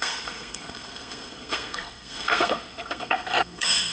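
Light, irregular metal clinks and knocks as a clutch pressure plate is handled and set onto an engine's flywheel and disc, few at first, then coming more often in the second half.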